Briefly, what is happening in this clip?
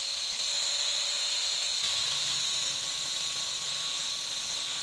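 Handheld angle grinder with an abrasive disc grinding the steel of an old file into a blade: a steady high hiss over the motor's whine.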